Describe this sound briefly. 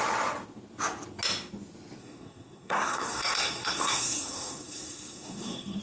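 Rinsing rice and urad dal by hand.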